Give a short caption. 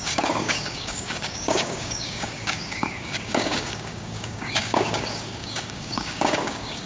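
Tennis ball struck back and forth in a steady groundstroke rally.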